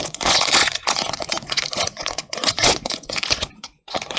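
Foil Pokémon booster pack wrapper being torn open and crinkled in the hands: a run of rapid crackles and rips, with a brief pause about four seconds in.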